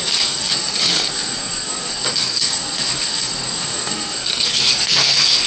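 A knife cutting and prying into a soil-covered yacon crown, with faint scattered crackling and scraping of roots and soil. It gets busier near the end, with a couple of sharp clicks.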